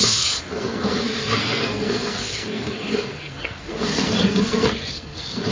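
Hand-milking of a buffalo: streams of milk squirt from the teats into a steel bucket already partly full of milk, a short hiss with each pull, about one or two a second. A low hum runs underneath.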